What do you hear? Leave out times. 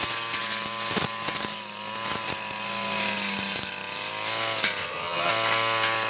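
Petrol brush cutter engine running at high revs while cutting grass, its pitch dipping briefly several times as the blade bites into the grass and the soil.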